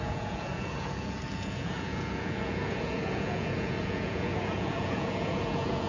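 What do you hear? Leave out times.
Steady engine drone with a low rumble and a faint, even hum.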